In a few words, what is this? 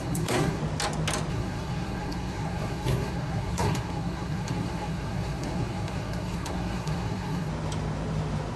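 metal hardware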